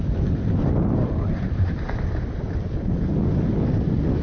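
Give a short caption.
Wind buffeting the microphone and a ski bike's skis scraping over icy, hard-packed snow on a downhill run.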